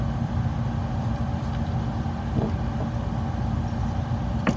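Steady low hum of workshop background noise, with a faint tick a little over halfway through and a single sharp click near the end as small parts and tools are handled on the bench.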